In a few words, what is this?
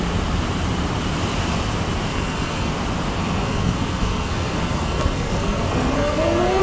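warning siren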